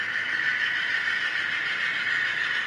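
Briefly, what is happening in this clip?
HO-scale U25C model diesel locomotive running with its TCS WOWsound decoder playing diesel engine sound through a small speaker, mixed with the train's cars rolling on the track.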